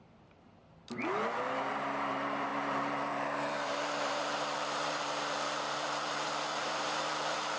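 Kenmore 81414 bagged canister vacuum switched on about a second in: its motor whine climbs quickly to speed, then runs steadily with a rush of air, the PetPowerMate powered brush roll spinning.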